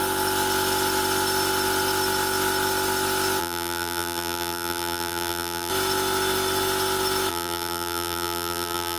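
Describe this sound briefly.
Electric air compressor running steadily, building air pressure toward 100 PSI to feed a leak-down tester.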